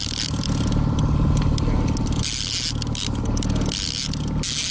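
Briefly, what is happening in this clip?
Boat motor running steadily at trolling speed, a low even hum, with several bursts of hiss over it.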